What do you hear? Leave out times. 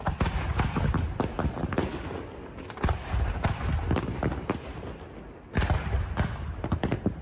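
Pirotecnica Senatore aerial fireworks display.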